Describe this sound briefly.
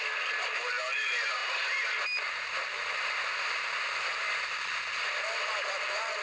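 A CB radio's speaker putting out heavy static with a faint, garbled voice buried in it: a weak, distant station coming in through the noise.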